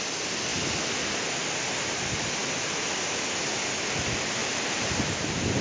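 Waterfall rushing as a steady roar of falling water, with some wind buffeting the microphone near the end.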